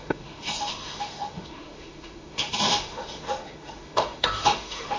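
A small metal cup clinking and scraping against a glass flour canister, a scattered series of light clinks with short ringing, busiest about two and a half to three seconds in and again near the end.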